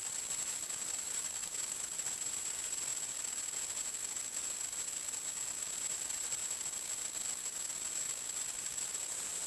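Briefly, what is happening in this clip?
Steady static hiss from an analog FPV video downlink's audio channel, with a thin, steady high-pitched whine running through it.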